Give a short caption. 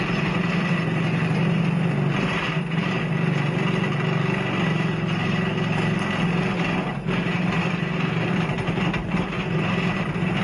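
Hydraulic rock breaker on an excavator's arm hammering rock in rapid blows, over the excavator's diesel engine.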